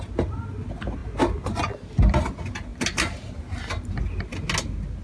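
Irregular light clicks and taps of small parts being handled and fitted against the sheet-metal base of a small electric ceramic hob, with a duller knock about two seconds in and a pair of sharper clicks about a second later.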